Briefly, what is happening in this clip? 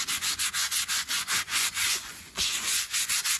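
A cloth rubbed quickly back and forth over the face of a spray-painted, laser-etched ceramic tile, wiping it clean.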